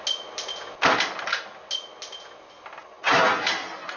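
Clear plastic freezer compartment door being swung and knocked against its frame, with two sharp knocks about a second in and at three seconds, and lighter plastic clicks around them.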